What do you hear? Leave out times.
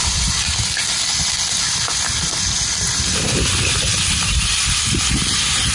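Butter and raw chicken pieces sizzling in a hot black steel wok over a wood fire: a steady frying hiss with scattered pops and clicks.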